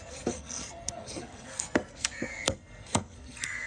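Heavy fish knife chopping through barracuda flesh and bone into a wooden cutting board, five or six sharp chops at uneven spacing. Crows caw in the background.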